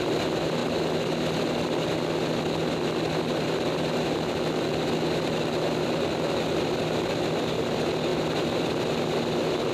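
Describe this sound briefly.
Acroduster SA750 aerobatic biplane's piston engine and propeller running steadily in flight, heard from the cockpit.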